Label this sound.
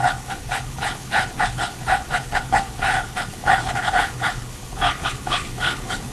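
paintbrush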